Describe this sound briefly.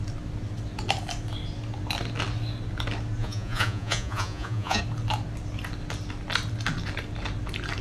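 Close-miked biting and chewing of a chocolate-coated ice cream bar on a stick: the thin chocolate shell cracks with many sharp crackles between softer chewing, over a low steady hum.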